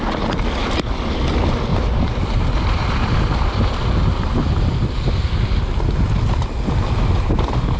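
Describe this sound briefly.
Wind rushing over the camera's microphone as a mountain bike rolls fast along a dirt trail, a loud, steady rumble with the rattle of the tyres and bike underneath.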